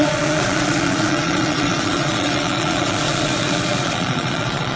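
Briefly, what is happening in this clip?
Three-spindle CNC router running, its spindles whining steadily as a bit routes into a wooden board, over the noise of the cut.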